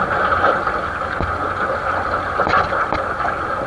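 Steady rush of water along the hull of a 470 sailing dinghy under way, with three sharp knocks from the boat: one about one and a half seconds in and two close together later on.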